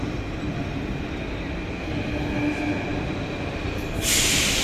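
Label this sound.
subway train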